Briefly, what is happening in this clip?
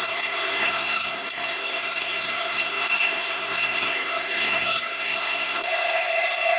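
Electric jointer (surface planer) running with a steady whine while a thick wooden beam is fed across its cutter head, the cutting adding a dense rough crackle.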